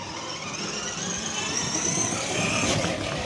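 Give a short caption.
Battery-powered ride-on toy car driving, its electric drive running with a steady mechanical sound as the plastic wheels roll over paving stones.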